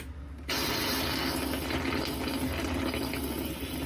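Motorhome water pump running with the tap open: a steady hum with a hiss, starting suddenly about a second in. No water is reaching the tap; the pump is failing to draw from the tank, which the owners put down to the tank draining or losing suction because the motorhome is parked on a tilt.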